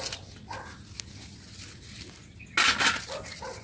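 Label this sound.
pruning shears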